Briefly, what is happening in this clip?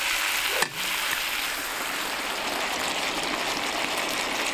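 Gloved hands squelching as they knead duck pieces and onions into a thick gochujang marinade.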